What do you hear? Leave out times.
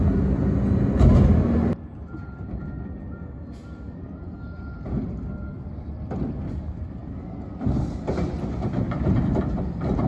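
Autocar ACX garbage truck with a McNeilus Meridian front-loader body working a recycling pickup.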